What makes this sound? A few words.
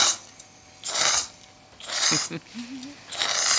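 slurping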